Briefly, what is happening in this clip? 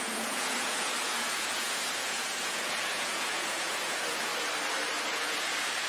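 Heavy tropical downpour, a dense steady hiss of rain hitting the road and vegetation. Under it, truck engines and tyres on the wet road are faintly heard as trucks pass.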